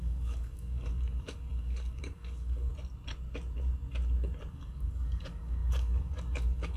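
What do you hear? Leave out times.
A person biting into and chewing a chicken burger in a black bun, close to the microphone: many short irregular clicks and crunches of the mouth over a low steady hum.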